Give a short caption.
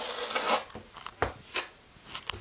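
Scraping and rubbing of tile-setting work: ceramic tile pieces worked against thinset mortar and each other.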